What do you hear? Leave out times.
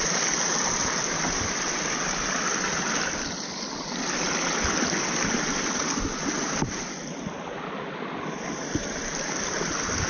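Rushing water of a small creek tumbling over rocks.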